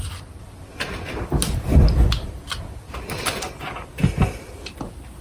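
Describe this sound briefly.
Kitchen handling sounds as sour cream is measured and scooped into a mixing bowl: scattered light clicks and knocks of a spoon and containers.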